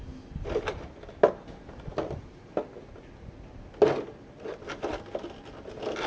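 Hands handling a collectible action figure and its packaging: a few sharp light clicks and taps amid soft rustling, with the rustling growing louder near the end.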